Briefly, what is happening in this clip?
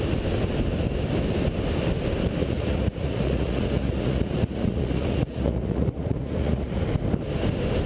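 Wind rushing hard over the camera's microphone on a fast downhill run at about 40 mph: a steady, deep, loud rush with a few brief dips and faint knocks from the road.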